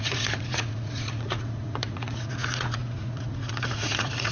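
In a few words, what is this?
receipt printer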